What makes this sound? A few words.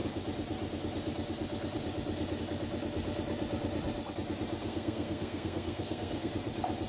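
spray gun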